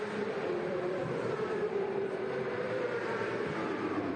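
Racing motorcycle engine running at high, fairly steady revs, its pitch wavering slightly up and down.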